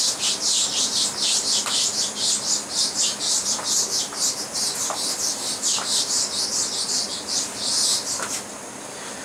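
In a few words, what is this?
whiteboard eraser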